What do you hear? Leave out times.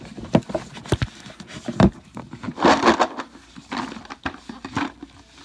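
Hands fumbling with the lid of a storage box, trying to pry it open one-handed: irregular knocks, clicks and scrapes.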